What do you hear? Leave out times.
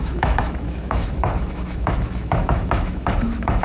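Chalk tapping and scraping on a blackboard as code is written out.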